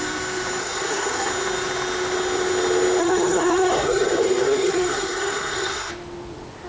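Cordless drill's motor spinning up with a quick rising whine, running steadily for about six seconds, a little louder in the middle, then stopping suddenly.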